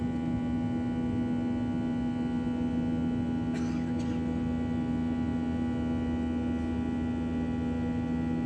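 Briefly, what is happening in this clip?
Steady drone of a Boeing 737-800's CFM56-7B turbofan engines heard inside the passenger cabin during the climb after take-off: a strong low hum with several fainter steady tones above it over a rushing noise.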